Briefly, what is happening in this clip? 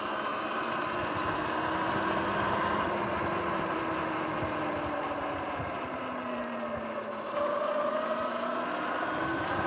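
Sur-Ron X electric dirt bike's motor whining as it rides.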